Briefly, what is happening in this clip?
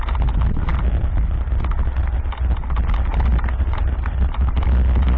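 Heavy wind buffeting on a bike-mounted camera's microphone, with constant rattling and clatter as the mountain bike rolls over a rough, rutted dirt road.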